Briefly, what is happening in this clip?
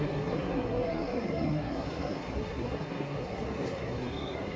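Steady low rumble of street traffic and idling buses, heard from inside a stopped Hong Kong double-decker tram.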